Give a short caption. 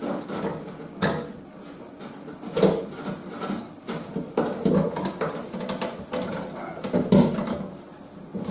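Plastic parts of a concealed toilet cistern's fill valve being handled and fitted back into place by hand: a string of light clicks, knocks and rattles.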